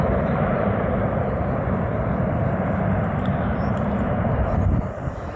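Jet noise from the Boeing C-17 Globemaster III's four turbofan engines: a steady, dense rumble and rush as the transport flies a low, steeply banked pass. About four and a half seconds in there is a short, loud low thump, and the noise drops after it.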